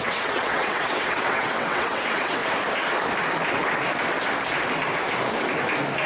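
Audience applauding, a steady run of clapping that dies away near the end.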